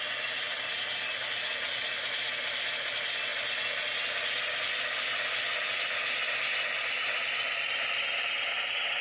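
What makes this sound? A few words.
model train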